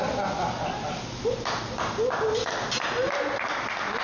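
A few people clapping in a steady rhythm, about three claps a second, starting about one and a half seconds in, with short voiced exclamations over it.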